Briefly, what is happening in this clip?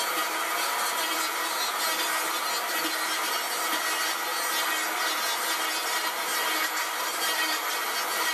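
Electric hand planer cutting a maple cue shaft blank: the motor starts at once and runs steadily, with the rasp of a light cut.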